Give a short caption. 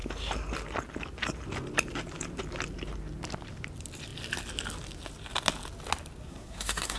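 Close-miked biting, crunching and chewing of crispy breaded fried chicken, with many sharp crunches of the coating scattered through the chewing.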